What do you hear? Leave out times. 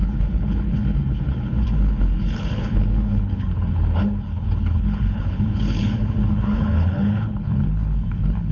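Four-cylinder enduro race car's engine heard from inside its stripped cabin.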